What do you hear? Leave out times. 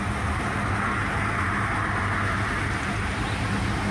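Road traffic at a multi-lane intersection: the steady hiss of cars passing.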